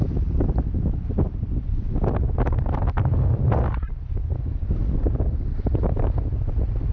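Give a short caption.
Strong wind buffeting the microphone, a heavy low rumble with irregular gusts, over waves washing against rocks.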